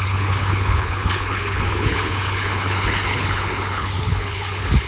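Wind buffeting the microphone, with a steady low rumble and a few low thumps, the loudest about four and a half seconds in, over a constant hiss of gentle surf on the shore.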